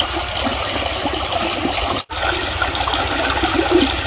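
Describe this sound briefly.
Small stream of running water rippling and splashing over fallen logs and branches, a steady rushing.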